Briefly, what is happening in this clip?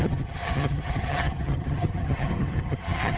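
Kawasaki Ninja 400's parallel-twin engine running at a steady cruise on the move.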